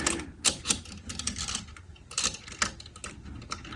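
Metal ball chain clicking and tapping against a hard work board as it is handled, a scatter of light, irregular clicks.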